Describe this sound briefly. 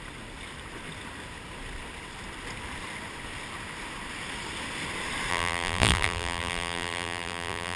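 River rapids rushing and splashing around a kayak, heard up close from the boat; the water noise swells through the rougher stretches.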